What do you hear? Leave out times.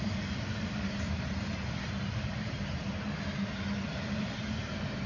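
Freight train of double-stack container well cars rolling past: a steady rumble of steel wheels on the rails.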